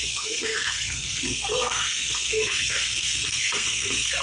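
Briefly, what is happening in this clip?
Floured pork medallions sizzling in hot oil in a skillet as the pieces are laid in: a steady hiss with faint scattered crackles.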